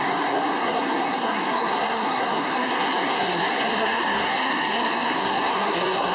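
Street traffic on a wet road: a steady hiss of tyres from passing cars.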